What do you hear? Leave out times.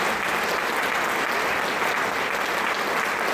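Audience applauding, a dense, even clapping that holds steady without a break.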